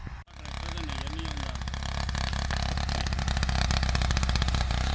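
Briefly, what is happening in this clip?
Homemade 200cc mini tractor's small engine running steadily while pulling a trolley loaded with sacks.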